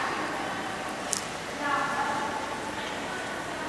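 Low background noise of a large indoor hall, with faint distant voices about halfway through.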